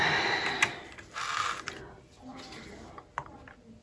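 A short hiss of breath about one and a half seconds in, then a few light clicks and knocks as a clear plastic tray holding a painted tile is handled.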